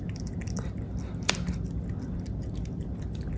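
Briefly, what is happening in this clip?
Cat nail clippers snipping a cat's claws.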